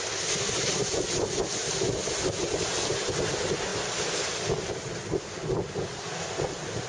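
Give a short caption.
Wind noise on the microphone over the steady wash of surf breaking on the shore, rising and falling in gusts.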